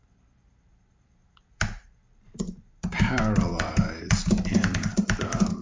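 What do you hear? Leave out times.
Typing on a computer keyboard in quick bursts of key clicks.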